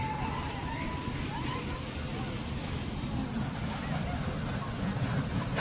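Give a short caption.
A swinging amusement-park ride in motion, with low rumble from wind and the ride throughout.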